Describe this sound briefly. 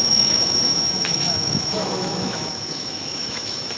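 Insects droning in one steady high-pitched note, with a few faint sharp clicks.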